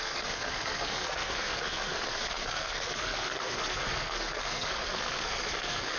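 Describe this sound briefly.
A large choir imitating rain with their palms and fingers: a dense, steady patter of finger snaps, rubs and palm taps, slowly growing louder.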